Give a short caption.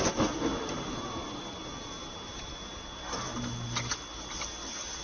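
Steady engine and road noise inside a moving vehicle's cabin.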